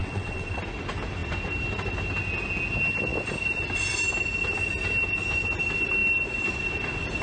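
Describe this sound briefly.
Coal train hopper cars rolling by, their wheels giving a steady high-pitched squeal over the rumble of steel wheels on the rail.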